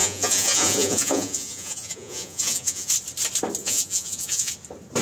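Wiring being handled in a steel seat box: rustling and scraping of a plastic corrugated conduit and wires dragged over metal, with irregular clicks and knocks, busiest in the first couple of seconds and with a last scrape near the end.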